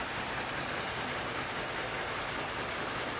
Traffic Sound, Sound from the Factory
Zoom H4n +Rode NT4
New Taipei City, Taiwan, 19 December 2011